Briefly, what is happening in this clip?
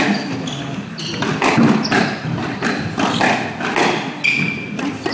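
Squash rally.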